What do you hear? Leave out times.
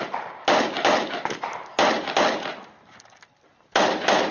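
Rapid semi-automatic fire from a Mega Arms Megalithic AR-15 rifle, shot after shot in several fast strings broken by short pauses.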